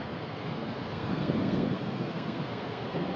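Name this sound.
wind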